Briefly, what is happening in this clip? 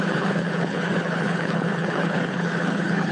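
Paramotor engine and propeller running steadily in flight, a constant droning note with dense wind and air rush over it.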